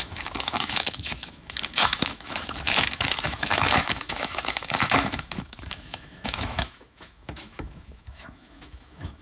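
Wrapper of a 2022 Topps Archives hobby pack of baseball cards being torn open and crinkled: a run of sharp tearing and crackling for about seven seconds, then only faint, sparse rustles.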